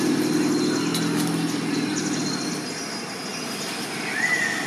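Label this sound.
engine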